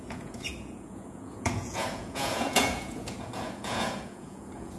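Tools and a circuit board being handled and set down on a glass-topped workbench: a couple of light clicks, then a cluster of clinks and rattles between about two and four seconds in.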